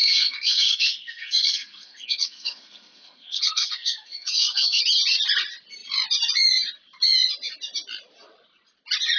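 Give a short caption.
Sun conures screeching.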